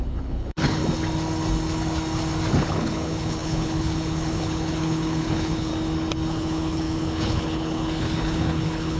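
Boat engine running at a steady speed, a constant drone over wind and water noise, starting about half a second in.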